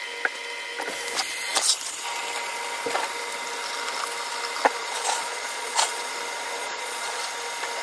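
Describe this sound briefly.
Light clicks and knocks of an oven door being opened and aluminium foil pans of brownie batter being set on the metal oven rack, over a faint steady hum.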